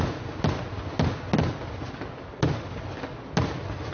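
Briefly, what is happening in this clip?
Daytime fireworks.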